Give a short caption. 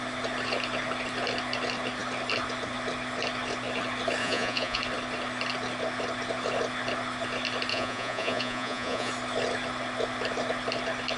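Room tone: a steady low hum under an even hiss, with scattered faint short clicks.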